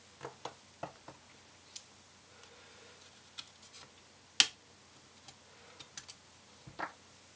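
Light, scattered clicks and taps of fingers prying at the clip-on covers over a Lenovo Yoga 530 laptop's memory slots, with one sharp click a little past halfway.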